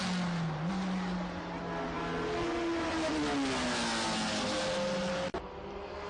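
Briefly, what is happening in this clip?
Historic racing car engines passing at speed, the engine note falling.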